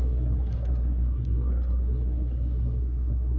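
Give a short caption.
Sportfishing boat's engine running at a steady low rumble.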